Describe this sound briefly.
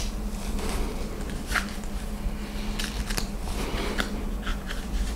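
Small scattered clicks, scratches and rustles of an Apple Vision Pro headset and its head strap being adjusted on the wearer's head, over a steady low hum.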